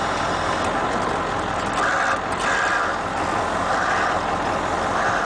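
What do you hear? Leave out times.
Ford Super Duty's Power Stroke diesel engine running steadily, driving the hydraulics as the bucket truck's boom is lowered.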